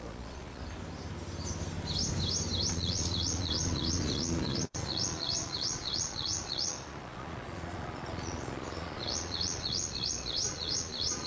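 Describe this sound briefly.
Ashy prinia singing.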